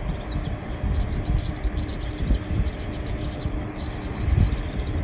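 Small birds chirping continuously in quick, high, downward-sweeping notes, over an irregular low rumble of wind buffeting the microphone.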